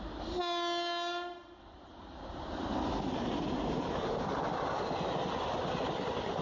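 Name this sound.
train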